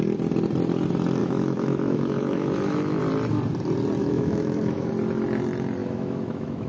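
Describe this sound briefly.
Diesel engine of a Wirtgen W100H cold milling machine running, its engine speed rising and falling a few times.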